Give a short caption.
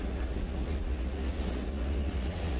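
Diesel bus engine and road noise heard from inside the driver's cabin on the move: a steady low drone with rattling of the cabin.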